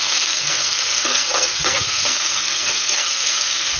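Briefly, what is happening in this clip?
Onion with bitter-gourd peel and pulp sizzling in mustard oil in a metal wok, a steady hiss, while a metal spatula stirs and scrapes the pan with a few sharper scrapes.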